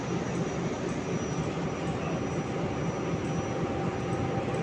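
Steady drone of running machinery, the constant background noise of a ship's engine-room workshop, with a faint high whine held throughout.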